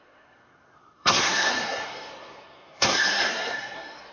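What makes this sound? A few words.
pistol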